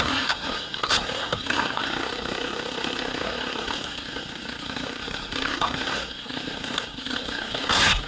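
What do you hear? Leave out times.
Enduro motorcycle engine running as the bike rides a rough dirt trail, its note rising and falling. Sharp knocks and clatter from the bike hitting bumps.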